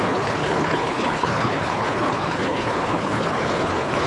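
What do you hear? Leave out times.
River rapids rushing: a steady, even noise of fast-flowing water over rocks.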